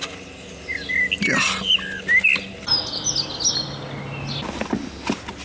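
Small birds chirping in short, quick notes that bend up and down, with a brief rush of noise about one and a half seconds in and a couple of soft knocks near the end.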